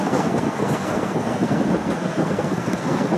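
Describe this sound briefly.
Tram running along its route, heard from inside the car: a steady rumble and rush of wheels on rails and air.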